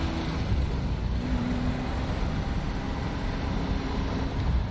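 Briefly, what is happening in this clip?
Jaguar E-Type Series 3 V12 engine heard from the open cockpit while driving.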